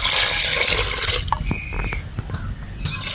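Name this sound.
pouring water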